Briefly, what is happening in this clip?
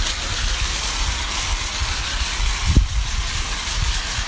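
Steady hissing and low rumbling of car-cleaning equipment running.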